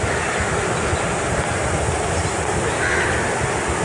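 A crow caws once about three seconds in, over the steady low rumble of an approaching diesel-hauled train.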